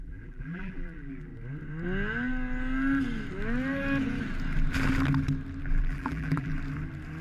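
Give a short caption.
Ski-Doo 850 turbo snowmobile's two-stroke engine, fitted with a Jaws can exhaust, revving up and down repeatedly under hard load in deep, heavy snow.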